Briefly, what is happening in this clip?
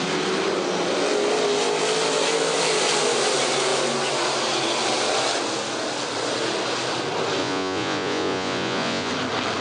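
A pack of B-Mod dirt track race cars at racing speed, their engines loud throughout and repeatedly rising and falling in pitch as the cars sweep through the turns and down the straights.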